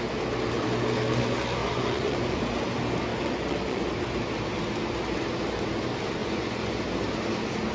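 Lionel O gauge electric toy trains running on three-rail track: a steady rumble of wheels on the rails with a low electric hum.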